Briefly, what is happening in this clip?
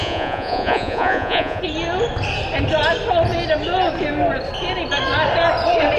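Basketball game in a gym: a ball bouncing on the hardwood court amid players' and spectators' voices calling out, echoing in the large hall.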